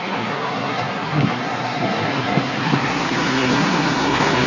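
Street traffic noise, with a motor vehicle's engine humming more strongly from about one and a half seconds in.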